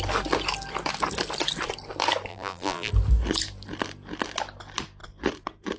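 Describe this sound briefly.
Crunchy ASMR eating sounds.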